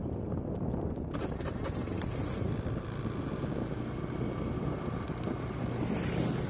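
Steady wind rumble buffeting the microphone over a running vehicle, recorded while moving along a road. A motorcycle passes close near the end.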